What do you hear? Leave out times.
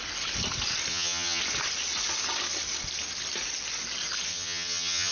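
Tap water running steadily onto whole spiny lobsters in a steel bowl as they are rinsed by hand, with occasional short clicks and knocks of shell against the bowl.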